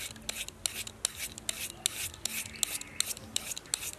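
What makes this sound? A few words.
knife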